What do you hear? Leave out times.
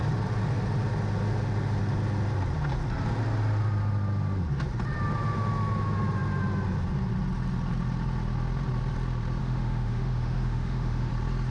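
Motorcycle engine running at a steady pace.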